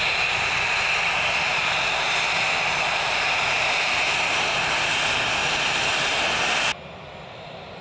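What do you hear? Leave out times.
Jet airliner engines running loud and steady.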